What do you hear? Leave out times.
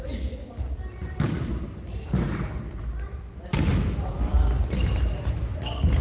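Badminton doubles play in a large gym hall: rackets striking a shuttlecock in sharp cracks at irregular intervals, with shoes squeaking and thudding on the wooden court floor. Players' voices are heard among the hits.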